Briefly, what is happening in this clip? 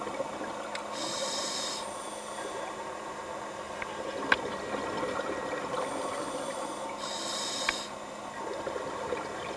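Scuba regulator breathing heard underwater.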